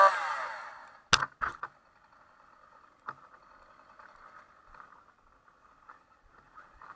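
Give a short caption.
Gas chainsaw being started: a few sharp clicks.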